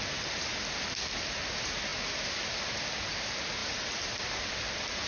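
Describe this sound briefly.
Steady rain falling.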